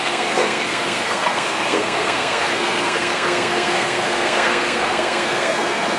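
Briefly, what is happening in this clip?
Automatic bottle capping and labeling line running: conveyor and machinery clattering steadily as plastic bottles rattle along the line, with a faint steady hum through much of it.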